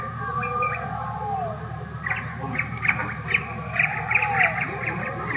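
Small birds chirping outdoors, with a cluster of quick high chirps between about two and five seconds in and two slower, lower rising-and-falling calls, over a faint steady low hum.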